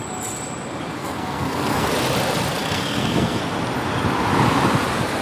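City street traffic noise, with a vehicle passing close that swells from about two seconds in and is loudest near the end.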